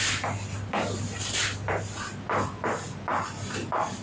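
Dry-erase marker faintly squeaking and scratching on a whiteboard as letters are written, a series of short separate strokes.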